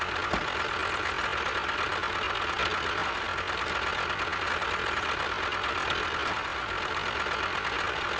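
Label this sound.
motor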